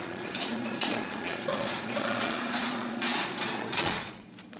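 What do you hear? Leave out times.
Chamberlain Whisper Drive belt-drive garage door opener lowering a sectional garage door: a steady motor hum with light rattling.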